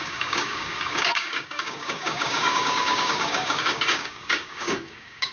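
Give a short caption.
Bernina computerized embroidery machine stitching an applique placement line.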